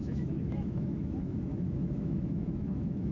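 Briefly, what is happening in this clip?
Steady low cabin roar of a Boeing 767-300ER airliner descending on approach with its flaps extended.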